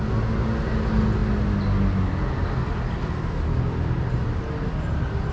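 Steady low rumble of busy street background noise, with no distinct single event.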